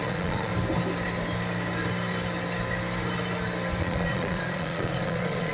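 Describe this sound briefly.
Inboard engine of a motorised outrigger boat (bangka) running steadily under way, a constant low drone with a steady pitch.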